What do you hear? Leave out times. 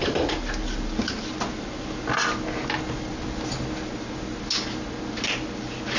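Scattered light clicks and metallic clinks of small repair tools being handled and set down on a workbench, over a faint steady hum.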